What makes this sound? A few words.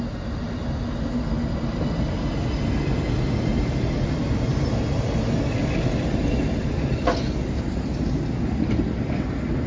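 steam locomotive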